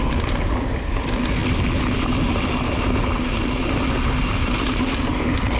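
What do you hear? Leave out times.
Mountain bike ridden over rough, rocky trail: the bike rattling and the tyres crunching over stones.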